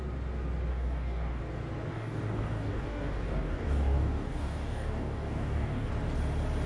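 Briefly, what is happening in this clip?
Denning Phoenix low-floor city bus heard from inside the passenger cabin while driving: the engine and drivetrain run under load, with the low engine note rising and dropping a few times as the bus accelerates and changes gear, over steady road and cabin rattle noise.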